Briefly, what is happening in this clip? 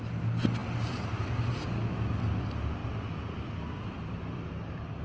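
Steady low engine hum, like motor traffic or an idling vehicle, running throughout.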